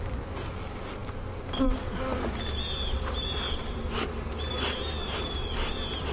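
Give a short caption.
Honeybees buzzing steadily in a dense swarm around an open hive, an agitated colony that is not happy at being disturbed.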